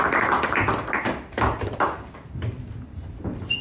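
Scattered audience applause, a quick irregular patter of hand claps that dies away about two seconds in. Near the end comes a brief high-pitched tone.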